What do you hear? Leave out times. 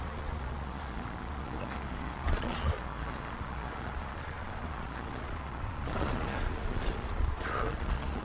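Mountain biking on a dirt singletrack: wind buffeting the camera microphone over the steady rumble of the 2021 Polygon Siskiu T7 29er's knobby tyres on dirt. A few short knocks and rattles from the bike over bumps.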